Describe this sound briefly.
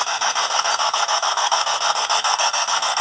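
Spirit box, a radio rapidly sweeping through stations, giving out a steady hiss of static, finely chopped as it scans.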